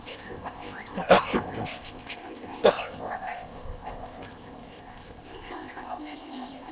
Sounds from the former slave market in 2004
Marrakesh, Morocco